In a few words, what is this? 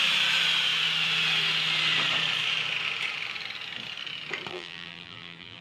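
angle grinder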